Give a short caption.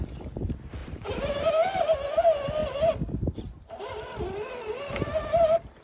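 Electric drive motor and gears of a 1/10-scale RC crawler whining as it pushes through snow, the pitch wavering up and down with the throttle.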